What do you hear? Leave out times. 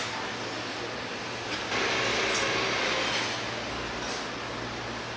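Busy shop ambience: a steady low hum under a constant noisy wash.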